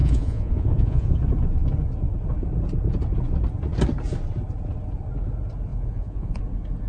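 Low rumble of a pickup truck heard from inside the cab as it rolls slowly along a rough dirt road, gradually getting quieter, with a light knock about three and a half seconds in.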